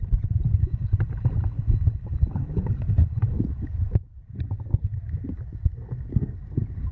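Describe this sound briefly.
Muffled water sloshing and rumbling around a camera held underwater.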